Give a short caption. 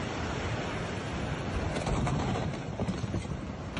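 Muddy floodwater rushing past in a steady torrent.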